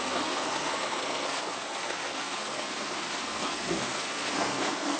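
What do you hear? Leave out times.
Seawater surging and churning in a rock blowhole, with spray blasting up out of it.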